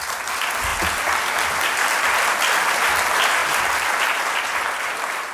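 Audience applauding, building up over the first couple of seconds and then slowly tailing off near the end.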